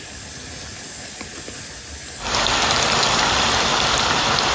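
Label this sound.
frying pan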